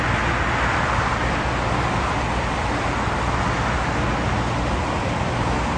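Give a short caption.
Steady engine and traffic rumble with a low constant hum underneath, swelling gently now and then, with no sudden sounds.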